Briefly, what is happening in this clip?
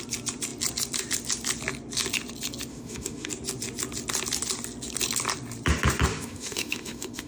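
Handheld pepper grinder grinding black pepper, a dense run of rapid crunching clicks.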